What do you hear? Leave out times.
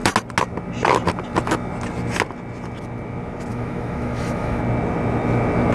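A steady low machine hum with several steady tones.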